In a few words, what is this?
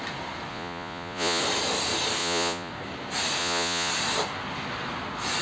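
spray paint can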